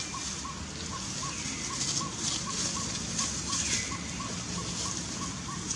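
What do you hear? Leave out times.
Forest ambience.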